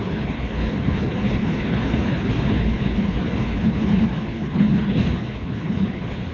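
Hokuso Railway 9100 series train running through a subway tunnel, heard from inside the car: a dense, steady rumble of wheels on rails, easing off slightly near the end as the train slows on the approach to a station.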